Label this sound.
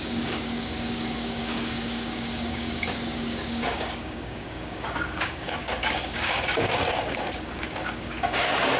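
room ambience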